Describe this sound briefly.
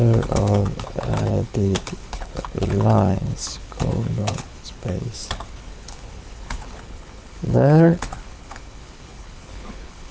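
Typing on a computer keyboard.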